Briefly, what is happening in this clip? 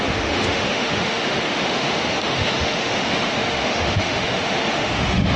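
Steady rushing of a rocky river flowing below.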